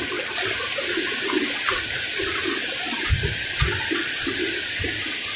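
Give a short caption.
River water flowing: a steady rushing sound, with a few faint knocks and clicks scattered through it.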